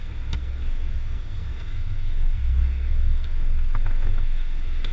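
Low steady rumble of wind on the microphone, with a few short sharp taps scattered through it.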